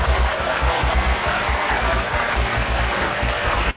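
Studio audience laughing and applauding, a dense steady clatter that cuts off suddenly just before the end.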